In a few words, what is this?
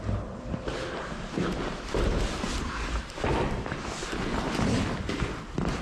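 footsteps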